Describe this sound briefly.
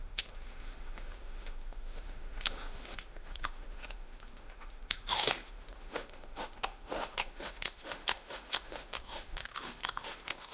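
Close-miked eating of biryani by hand: chewing and biting with many small sharp clicks throughout, and fingers working through the rice on the plate.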